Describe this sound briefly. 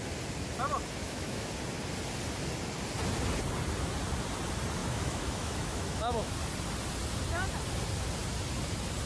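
Steady rushing of the Waikato River's whitewater at Huka Falls, a deep, even wash of noise.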